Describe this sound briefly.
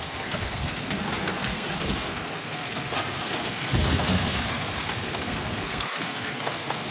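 Hailstorm: a dense, steady hiss of hail and heavy rain pelting roofs and the street, with a few sharp clicks of stones striking.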